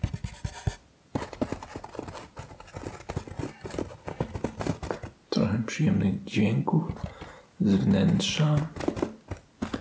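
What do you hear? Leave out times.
Fingertips scratching, rubbing and tapping over turned wooden chess pieces and the felt lining of their box.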